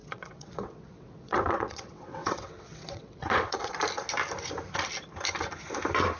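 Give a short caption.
Metal handcuffs and their key being handled: irregular metallic clinks, rattles and ratchet clicks as the cuffs are worked and unlocked.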